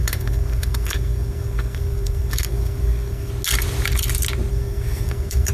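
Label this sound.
phone disassembly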